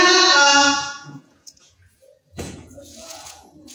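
A woman's singing voice through a microphone and PA, holding notes, dies away about a second in. A pause follows, broken by a faint knock near the middle.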